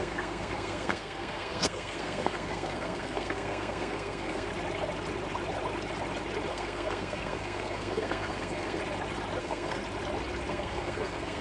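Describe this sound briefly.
Aquarium water trickling steadily, the running sound of the tank's water circulation.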